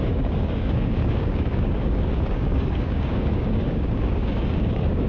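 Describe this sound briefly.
Bass boat running at high speed, its Mercury 250 Pro XS four-stroke outboard held near 6,000 rpm. The engine is under a loud, steady rush of wind on the microphone.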